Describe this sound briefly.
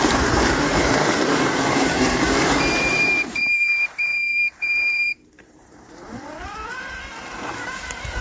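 Landxcape LX790 robotic mower cutting through tall wet weeds, its blade motor running steadily.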